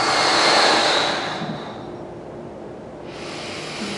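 A person's long audible exhale through the mouth, about two seconds, breathed out while the arms spread into a chest stretch. A quieter breath follows near the end.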